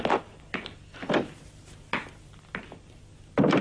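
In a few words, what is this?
dog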